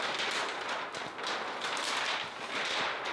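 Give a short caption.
A large sheet of Xpel Stealth paint protection film crinkling and crackling as it is handled and draped over a car's front end.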